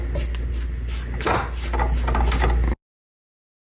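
Silicone spatula scraping around the sides of a stainless steel stand-mixer bowl of frosting, with one sharp knock about halfway through. The sound then cuts out to dead silence.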